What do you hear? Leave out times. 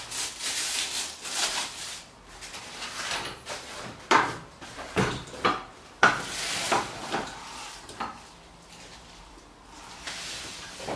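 Plastic wrapping rustling and scissors snipping as a new folding wagon is unpacked, with irregular clicks and clacks of its metal frame and plastic wheels being handled.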